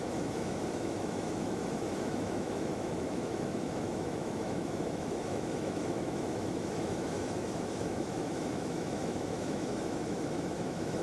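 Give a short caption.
Hot-air balloon's propane burner firing in one long, steady burn.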